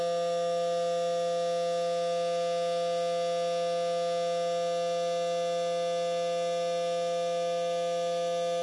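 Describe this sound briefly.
Federal Signal SD-10 outdoor warning siren sounding one steady, unwavering tone at constant pitch and loudness: the steady Alert signal of a siren test.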